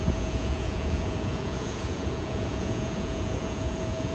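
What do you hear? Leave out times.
Jet aircraft engines running steadily: a low rumble with a steady mid-pitched whine over it.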